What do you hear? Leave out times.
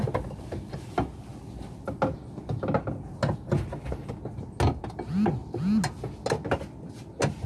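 Scattered, irregular clicks, taps and light knocks of screwdrivers and plastic trim being handled in a car's centre console around the gear shifter assembly.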